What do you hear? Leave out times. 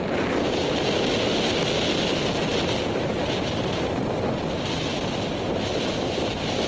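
Steady rushing wind noise on the microphone of a camera mounted on a moving vehicle.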